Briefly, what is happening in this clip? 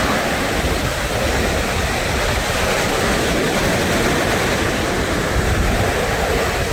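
Sea surf breaking on a sandy beach.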